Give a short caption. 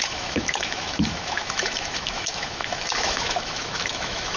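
Water lapping and splashing around a plastic kayak on the move, with scattered sharp clicks and knocks.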